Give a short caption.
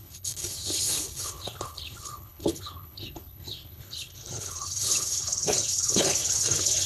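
Birds singing outdoors: short high chirps throughout.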